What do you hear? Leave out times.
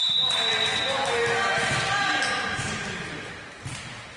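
Volleyball drill in a gym hall: sharp slaps of the ball being passed and hit, among indistinct, echoing talk and calls from players and coach. A short high-pitched tone recurs several times.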